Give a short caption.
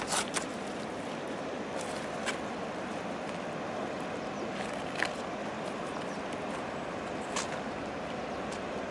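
Steady rush of river current flowing over rocks.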